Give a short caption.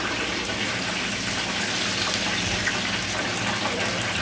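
Duck wings deep-frying in hot oil, a steady sizzle with a low hum beneath and a few small knocks.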